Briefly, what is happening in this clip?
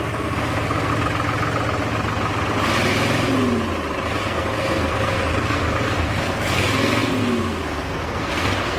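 A vintage vehicle's engine revved over and over.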